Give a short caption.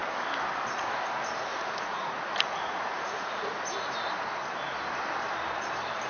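Black-capped chickadee chittering.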